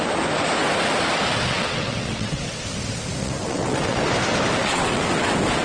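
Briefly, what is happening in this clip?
Ocean surf breaking and washing onto a sandy beach.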